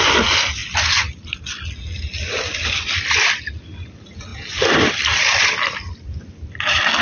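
Wet dol net (bag net) being paid out over the side of a wooden fishing boat into the sea, its mesh rustling and splashing into the water in repeated bursts a second or two apart.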